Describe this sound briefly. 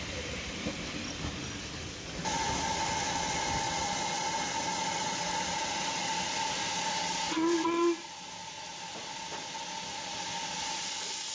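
Steam hissing steadily from a standing tank steam locomotive, with a steady high tone through the hiss.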